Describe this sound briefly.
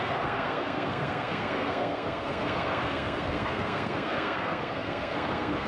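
Boeing 787-9 airliner's Rolls-Royce Trent 1000 jet engines giving a steady roar as it rolls out on the runway after touchdown.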